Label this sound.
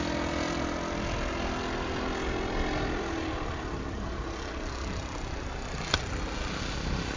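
model aircraft engine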